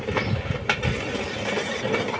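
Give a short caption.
A small hand-pushed narrow-gauge flat wagon's metal wheels rolling along light steel rails, rattling with irregular sharp clicks. The sound grows louder as the wagon approaches.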